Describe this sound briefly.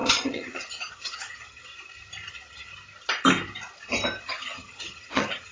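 Thick curry sauce simmering in a pan, with a few irregular bubbling pops and plops over a faint steady hum.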